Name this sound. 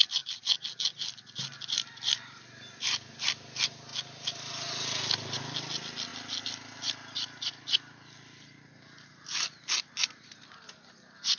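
fish scaler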